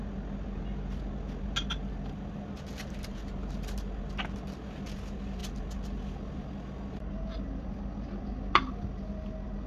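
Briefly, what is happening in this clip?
A few light clicks and taps of kitchenware, a spoon against a glass cup and dishes on the counter, over a steady low hum.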